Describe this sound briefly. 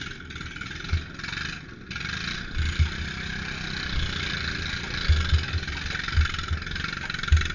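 Racing lawn mower's small single-cylinder petrol engine being got going after hard starting: a run of irregular low thumps.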